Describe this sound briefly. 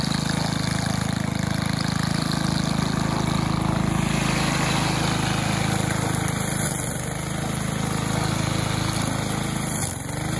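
Cub Cadet WST 100 wheeled string trimmer's 140cc single-cylinder four-stroke engine running steadily.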